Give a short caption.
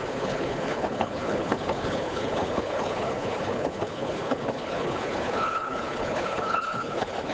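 Narrow-gauge steam train rolling along the track, heard from a carriage: a steady rumble and clatter of wheels on rails, with brief high wheel squeals on curves.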